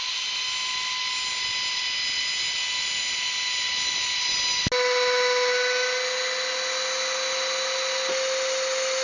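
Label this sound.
router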